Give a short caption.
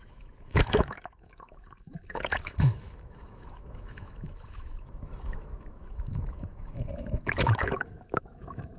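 Seawater sloshing and gurgling around a camera moving at the surface and underwater, with several louder swashes and scattered sharp clicks.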